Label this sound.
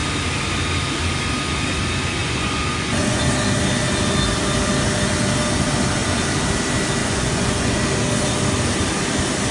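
CNC machine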